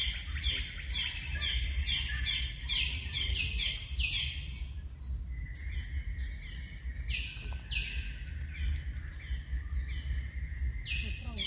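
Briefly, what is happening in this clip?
Birds chirping in bouts: runs of quick, repeated high chirps that stop and start several times, over a steady low rumble and a thin high whine.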